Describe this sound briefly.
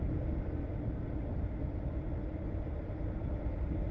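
Steady aircraft engine drone heard inside a cockpit, holding one low tone.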